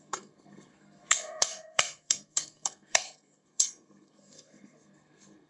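Steel mixer-grinder jar being tapped to knock powder out into a steel plate: a quick run of about ten light metallic taps, most of them packed together in the middle, with a last single tap about three and a half seconds in.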